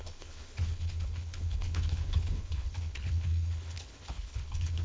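Computer keyboard typing: a run of irregular, quick keystrokes, over a low steady hum.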